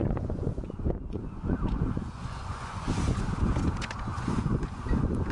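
Wind buffeting the microphone, a steady low rumble, with a few light knocks and rustles.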